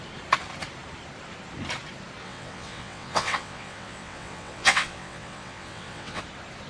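A hoe's metal blade striking and scraping into loose soil: a handful of short, sharp strikes at uneven intervals of a second or more, the loudest about four and a half seconds in.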